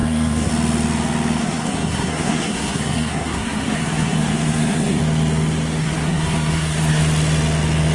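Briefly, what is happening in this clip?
Kubota L5018 tractor's diesel engine running steadily at working speed while pulling a rotary tiller through a paddy field.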